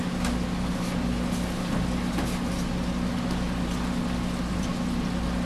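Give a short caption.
Steady low machine hum of room equipment, holding two even tones over a low rumble.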